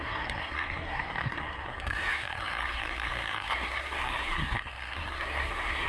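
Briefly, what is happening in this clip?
Knobby mountain-bike tire rolling over a gravel trail.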